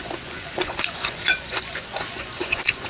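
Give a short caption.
Close-miked eating: crunchy chewing and biting of boiled beef tripe and papaya salad, heard as many irregular sharp crunches and clicks.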